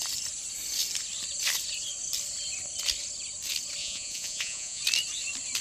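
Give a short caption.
Steady high-pitched insect chirring in the open countryside, with scattered short chirps and irregular sharp clicks over it.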